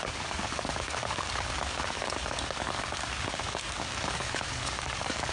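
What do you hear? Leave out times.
Heavy rain pattering on a tarp shelter overhead: a dense, steady patter of sharp, close drops.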